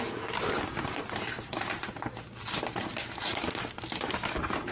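Large yellow paper envelope being torn open by hand, the paper crinkling and ripping in many quick strokes.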